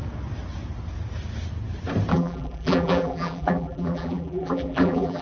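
Metal mesh panel of a steel BBQ pit clanking against the frame as it is lowered and fitted into place: a string of separate knocks with brief metallic ringing, the loudest near the end.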